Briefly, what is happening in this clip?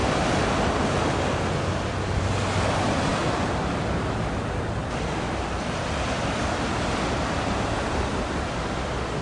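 Sea waves and wind on the microphone.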